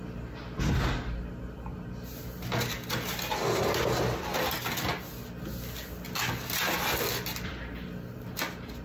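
Handling noises from a carved wooden parrot being turned around on its post: a thump about half a second in, then wood scraping and sliding, and a few light clicks near the end.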